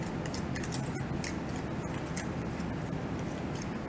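A deck of tarot cards shuffled by hand: crisp, short snaps of cards sliding and striking against each other, about three or four a second.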